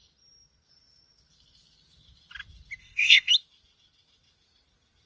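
Red-whiskered bulbul calling: a short burst of loud, sharply rising chirps about two to three seconds in, after faint, thin bird chatter.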